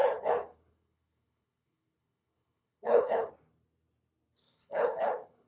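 Dog barking in three quick runs of two or three barks each, spaced a couple of seconds apart.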